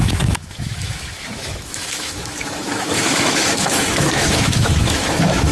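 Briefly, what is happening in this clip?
Wind rumbling on a camcorder microphone over outdoor ambience, with a few sharp ticks.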